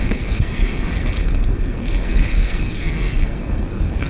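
Light wind rumbling on the microphone over faint small waves lapping against a rocky shore.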